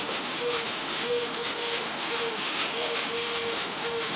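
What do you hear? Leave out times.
A gloved hand rubbing oil finish into an olive wood burl and epoxy resin tabletop with a cloth.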